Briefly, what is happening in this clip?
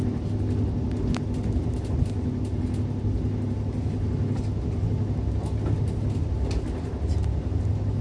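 Running noise of a Korail RDC diesel railcar under way, heard from inside the passenger cabin: a steady, loud low rumble from the engine and the wheels on the rails, with a few faint clicks.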